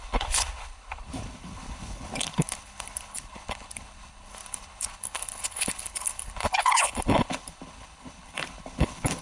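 Kitchen knife on a plastic cutting board, peeling and cutting an onion: scattered light taps and slicing clicks. About seven seconds in there is a short falling squeal.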